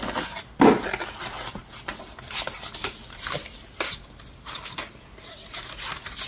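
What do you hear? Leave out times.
Paper being handled and rustled at close range.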